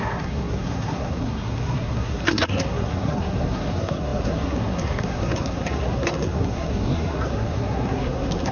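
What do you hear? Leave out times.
Lakeshore ambience: small waves lapping and trickling against rocks over a low, steady rumble.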